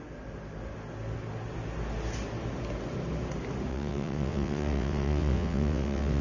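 A motor vehicle's engine running at a steady low speed, growing steadily louder, with a few faint clicks.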